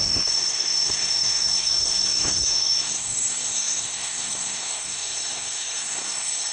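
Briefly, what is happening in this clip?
Steam locomotives letting off steam.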